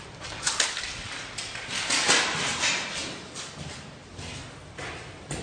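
Footsteps crunching and scuffing over plaster debris and grit on a bare floor, a run of irregular crunches, loudest in the middle.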